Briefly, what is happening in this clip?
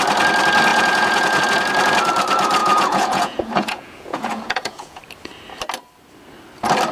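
Bernina sewing machine stitching a tight zigzag: a fast, even patter of needle strokes over a motor whine.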